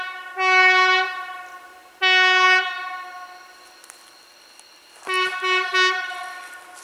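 Diesel train horn sounding a series of blasts on one steady note: two short toots, two longer blasts, then three quick toots near the end, each trailing off in an echo.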